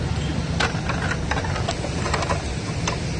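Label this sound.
disconnect switch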